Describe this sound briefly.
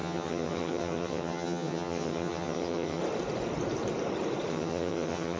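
Rain falling steadily on a corrugated tin roof: a dense, even patter of drops that holds the same level throughout.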